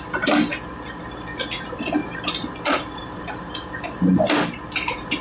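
Plastic clicks and knocks from handling the rear housing of an Epson L360 inkjet printer while an external waste-ink maintenance box is fitted to it, with light crinkling of disposable plastic gloves. The sharpest knock comes about four seconds in.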